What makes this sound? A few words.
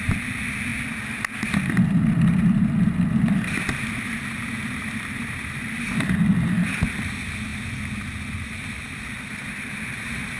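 wind noise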